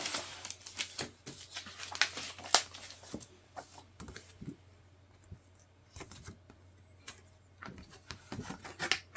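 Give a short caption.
Packaging being handled during an unboxing: irregular rustling, scraping and tearing of plastic and cardboard.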